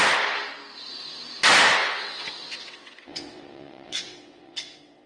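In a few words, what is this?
pistol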